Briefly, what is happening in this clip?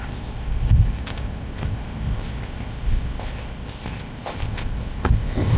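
2021-22 Upper Deck Extended Series hockey cards handled by hand, fingers flicking and sliding through the cards with light, irregular clicks and snaps of card stock.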